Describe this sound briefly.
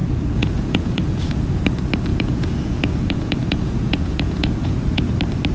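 Stylus tip clicking on an iPad's glass screen while tick marks and numbers are written.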